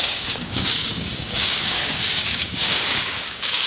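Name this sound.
footsteps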